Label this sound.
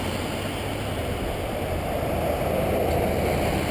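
passing vehicles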